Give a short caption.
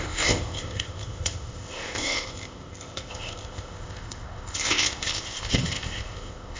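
A microwave oven's plastic high-voltage fuse holder being handled and pried open by hand: scattered irregular plastic clicks and rubbing, with a few sharper snaps.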